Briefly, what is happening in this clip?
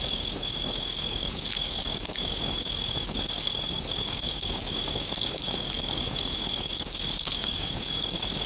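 Wood campfire crackling, with scattered sharp pops throughout, over the steady high trill of crickets.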